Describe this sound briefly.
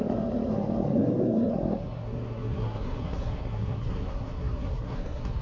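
Off-road motorcycle engine running while riding, its revs rising and falling, over a steady low rumble.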